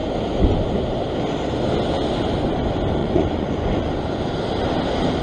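Heavy ocean swell surging and breaking over a rock ledge, a steady rush of white water, with wind on the microphone and a low thump about half a second in.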